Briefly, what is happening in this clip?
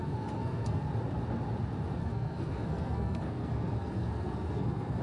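Small battery-electric Mail Rail train running along its narrow-gauge track: a steady low rumble of wheels on rail under a constant high electric whine, with a few faint clicks.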